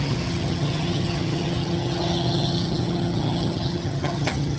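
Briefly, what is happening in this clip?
Road traffic: several car engines running in slow, congested traffic, a steady low engine hum whose pitch drifts slowly as cars creep forward and pull away.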